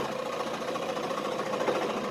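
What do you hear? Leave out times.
Dremel scroll saw running, its reciprocating blade buzzing steadily as it cuts slowly through a thick glued-up pallet-wood wheel blank.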